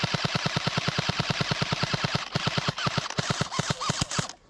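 Airsoft gun firing on full auto: a long, fast, even string of shots, then a few short bursts, stopping about four and a half seconds in.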